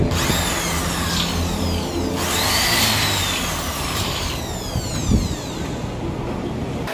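Road traffic: two vehicles pass one after the other, each one's noise swelling and fading over a couple of seconds, followed by a single light knock about four and a half seconds in.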